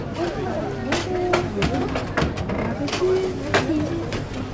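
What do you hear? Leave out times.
Indistinct chatter of many children's voices in a school canteen, with several sharp clatters of trays and dishes on a metal serving counter.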